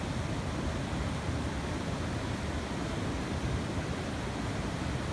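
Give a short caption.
Waterfall cascading over tiered rock ledges: a steady, unbroken rush of water.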